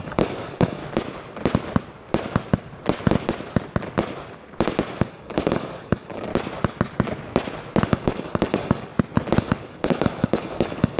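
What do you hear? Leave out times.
Jorge JW4002 consumer fireworks battery firing a continuous run of shots.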